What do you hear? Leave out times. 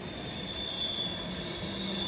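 Freight train tank cars rolling through a curve, their steel wheels squealing against the rail in several high, slowly shifting tones over a steady low rumble. The squeal is flange and wheel friction as the cars are forced around the curve.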